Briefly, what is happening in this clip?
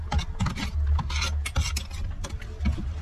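Crushed malt poured from a bag into mash water in a stainless steel malt pipe.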